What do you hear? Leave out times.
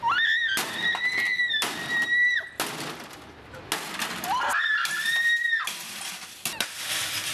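A CRT television being smashed by hand and foot: repeated sharp blows cracking its plastic casing, with glass breaking.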